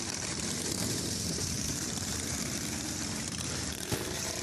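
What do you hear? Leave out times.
A pack of heavy cruiser and touring motorcycles riding past in a group, their engines loud, with some revving.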